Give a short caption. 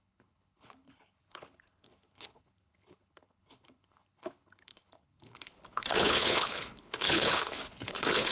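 Slime being pressed and squeezed by hand.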